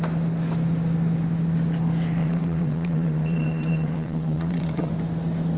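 Torque wrench torquing down the trailer hitch's mounting nuts: scattered sharp ratchet clicks, with a high beep just under a second long about halfway through, over a steady low hum.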